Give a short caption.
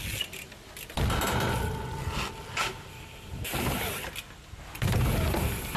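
BMX bike riding: tyres rolling over ramps and concrete, broken by several sharp knocks and thuds of the bike landing and its metal parts clanking, with abrupt jumps in sound between short clips.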